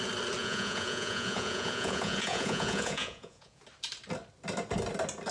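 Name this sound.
stand mixer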